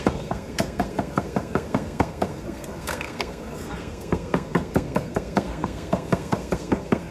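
Cleaver chopping stewed pork offal on a thick wooden chopping block in quick, even strokes, about five a second. The chopping pauses for about a second near the middle, then starts again.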